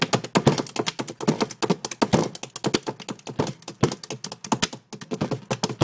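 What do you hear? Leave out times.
A drumbeat tapped and knocked out by hand on a hard surface.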